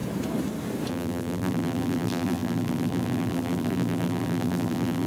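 Fast-food restaurant room noise, with a steady low machine hum coming in about one and a half seconds in and holding.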